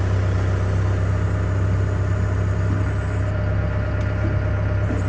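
Excavator's diesel engine running steadily with a low, even hum.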